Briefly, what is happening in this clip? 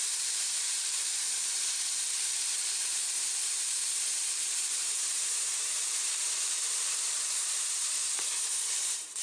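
Handheld plasma cutter's arc hissing loudly as the torch cuts through sheet metal, cutting out and restarting in six brief breaks.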